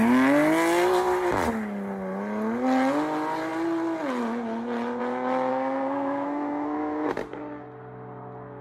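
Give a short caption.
BMW F80 M3's S55 twin-turbo straight-six, fitted with VRSF downpipes and Active Autowerke equal-length resonated midpipes.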